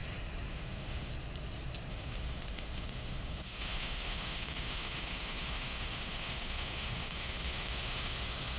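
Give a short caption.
Food sizzling in a small frying pan on a portable gas cartridge stove.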